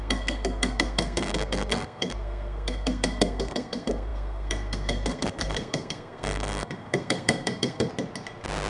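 Chalk tapped rapidly against a blackboard in several quick runs of clicks to make dotted lines, with two short scraping chalk strokes in the second half. A steady low electrical hum sits underneath.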